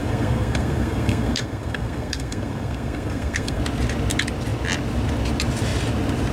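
Scattered light clicks and taps of plastic fan-housing parts being handled and fitted back together, over a steady low background rumble.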